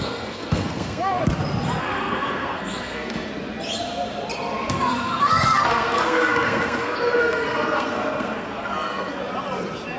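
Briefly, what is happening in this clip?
Volleyball being played in a large indoor hall.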